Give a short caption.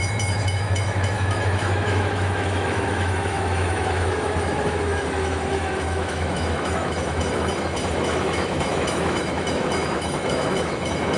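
Freight train passing through a level crossing.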